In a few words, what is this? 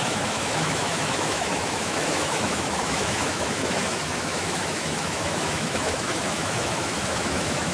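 stream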